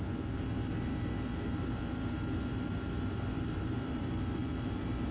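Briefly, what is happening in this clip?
Steady machine hum of a commercial bakery's equipment and ventilation: a dense low drone with several faint steady whining tones over it, unchanging throughout.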